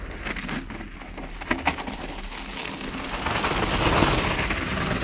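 Mountain bike tyres rolling and crunching over loose dry dirt and gravel, swelling to their loudest as the rider passes close by about three and a half seconds in. A couple of sharp clicks come about one and a half seconds in.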